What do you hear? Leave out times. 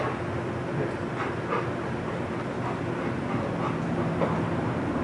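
Footsteps of officers and a police dog going through a doorway: scattered light clicks and knocks.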